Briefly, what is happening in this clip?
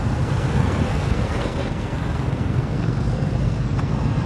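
Steady motor-vehicle traffic noise.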